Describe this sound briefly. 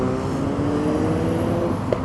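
Segway GT2 electric scooter pulling away from a stop.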